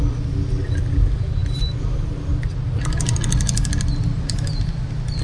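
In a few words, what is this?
hose fitting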